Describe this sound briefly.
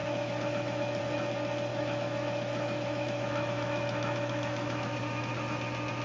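Metal lathe running steadily under power feed while a boring bar takes a slow finishing cut in the bore of a drive sprocket: a steady hum with a few fixed tones.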